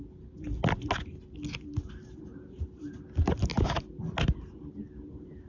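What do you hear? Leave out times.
A few short, sharp crackling clicks from a cat scrambling and swatting at a ribbon on a fleece blanket.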